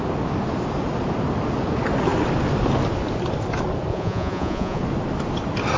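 Steady rush of river water, with a few faint clicks.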